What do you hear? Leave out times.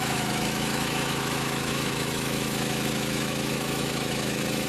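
BCS 740 two-wheel tractor's engine running steadily under load as its 75 cm lawn scarifier works the turf, with a mechanical rattle over the engine note.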